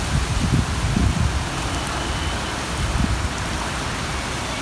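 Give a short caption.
Heavy rain falling steadily on trees and paved ground, an even hiss.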